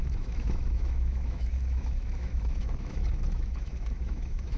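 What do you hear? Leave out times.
Steady low rumble of a car's engine and tyres on a forest road, heard from inside the moving car.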